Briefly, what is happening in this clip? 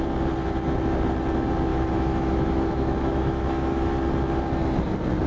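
Ducati Streetfighter V4 engine accelerating hard.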